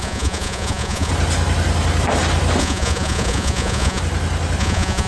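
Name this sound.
sawmill engine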